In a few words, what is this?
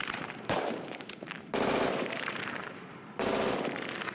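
gunfire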